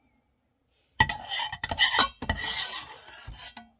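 A kitchen utensil scraping and rubbing against cookware as béchamel sauce is spread over a filling. Several quick strokes start about a second in and stop just before the end, with a faint metallic ring.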